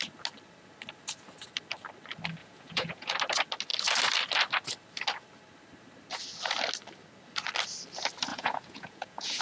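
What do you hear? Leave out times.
Newspaper pages being tapped, crinkled and rustled by fingertips: a string of irregular sharp paper clicks and crackles, with a few longer rustles where the sheets are rubbed or shifted.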